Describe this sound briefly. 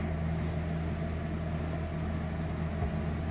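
A steady low hum with an even hiss over it, unchanging throughout.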